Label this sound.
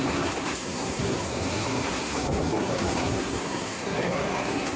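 stamping press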